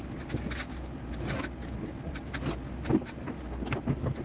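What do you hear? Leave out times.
Irregular light knocks and clicks of cabinet doors and their fittings being handled and adjusted, over a steady low hum.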